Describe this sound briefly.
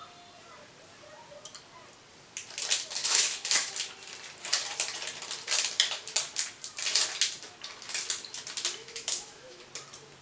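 Mouth sounds of someone eating a chili-covered gummy candy.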